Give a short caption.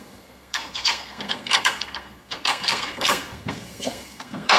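Irregular clunks, taps and scrapes of a URAS Third Dimension GT wing's metal mounting stands being handled and lined up on a car's trunk lid.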